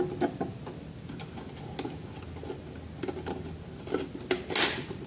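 Fingers handling a 4.5 V flat battery and its wire contacts in the toy washing machine's metal battery compartment: scattered light clicks and taps, with one sharper, louder click a little before five seconds in.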